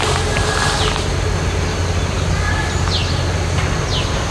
Soundscapes > Nature
Countryside, Tran An - Vietnam.
Recording of Vietnamese countryside in Tran An. 6/1/25
Countryside, fieldrecording, birdsong